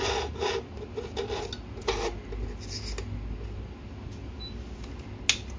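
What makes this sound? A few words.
table saw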